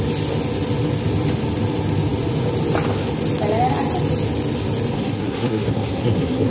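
Shredded chicken and vegetables sizzling steadily as they are stir-fried in a pan, stirred with a plastic spatula; the frying cuts off suddenly near the end.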